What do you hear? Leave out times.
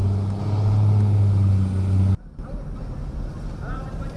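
Motor vehicle engines running and passing on a road.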